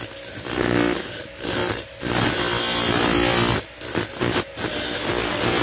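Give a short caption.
Metal blank held in pliers being ground against a motor-driven spinning disc. A steady motor hum runs throughout.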